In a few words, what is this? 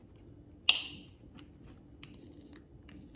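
lighter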